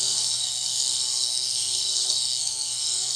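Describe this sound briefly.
Ardesto LSH-Y1 electric fabric shaver starts abruptly and runs steadily, a high whirring of its spinning blades as it is passed over knit fabric, shaving off pills.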